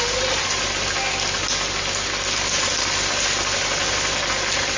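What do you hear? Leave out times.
Hot oil sizzling steadily with fine crackles around kuttu-flour and Maggi pakodas deep-frying in a pan.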